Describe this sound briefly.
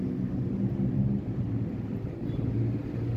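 City street traffic at night.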